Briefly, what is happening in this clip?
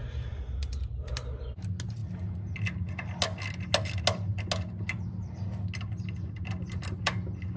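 Ratchet with a 10 mm socket working bolts in a car's engine bay: scattered sharp clicks and runs of quick clicks, with small metal clinks of tool against engine parts, over a faint steady hum.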